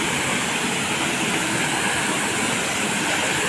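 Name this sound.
waterfall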